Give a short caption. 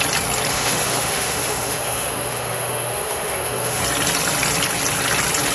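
Water pouring steadily from a plastic watering can onto an orchid's potting media and trickling through the pot into the bucket beneath.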